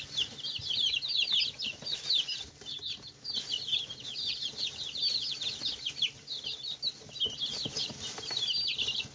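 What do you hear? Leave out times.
A brood of young chickens peeping and cheeping nonstop, many short high calls overlapping as they feed together.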